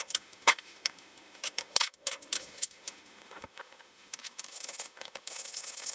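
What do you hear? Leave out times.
Woodworking at a bench vise: a run of clicks and knocks as boards are handled and clamped.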